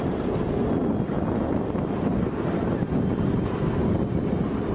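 Ride-on miniature tram running along its track, heard as a steady, dense low rumble with wind buffeting the microphone.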